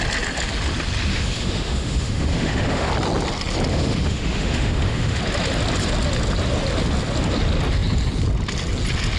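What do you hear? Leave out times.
Wind rushing over a mountain bike's helmet- or chest-mounted camera microphone on a fast downhill run, with the tyres rolling over loose dirt and gravel. A few sharp knocks come from the bike jolting over bumps.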